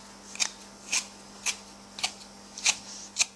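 A grooming tool drawn in short strokes through an Airedale Terrier's wiry facial hair: about seven brief rasping swishes, roughly two a second.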